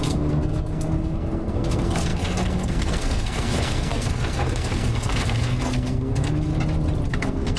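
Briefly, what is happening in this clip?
Rally car engine heard from inside the cabin at speed on a gravel road. Its pitch climbs and drops again and again as the driver accelerates, shifts and lifts. A steady rush of tyre and gravel noise runs underneath, with many sharp clicks and rattles.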